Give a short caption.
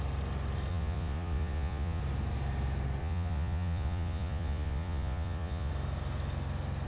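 Diesel engine of a Haulotte H21TX 4x4 boom lift running steadily as the machine drives.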